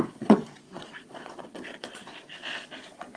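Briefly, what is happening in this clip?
A paperback children's book handled close to the microphone.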